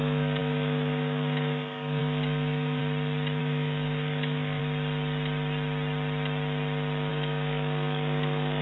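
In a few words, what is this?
electrical hum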